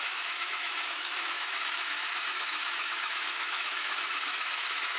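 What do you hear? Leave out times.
Yeedi Vac 2 Pro robot vacuum running steadily in vacuum-and-mop mode on a hard floor: a constant motor whir.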